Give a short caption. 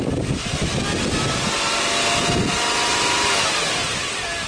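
Subaru Legacy B4 3.0R's 3.0-litre flat-six engine being free-revved while the car stands still.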